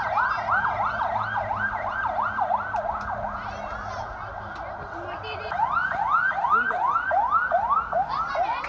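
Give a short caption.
Ambulance siren sounding a fast yelp.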